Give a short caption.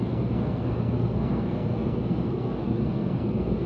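Steady rumble of a CPTM electric commuter train running at speed, heard from inside the passenger car, with a few faint clicks from the wheels on the track.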